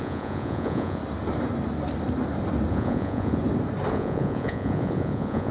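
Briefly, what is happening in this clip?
Passenger coaches rolling across a steel lattice-girder bridge: a steady rumble of wheels on rail with sharp clicks over rail joints.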